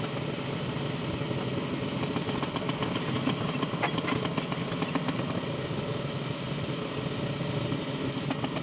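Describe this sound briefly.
Drill press running steadily, its twist bit cutting through a thick steel plate and throwing off curled chips.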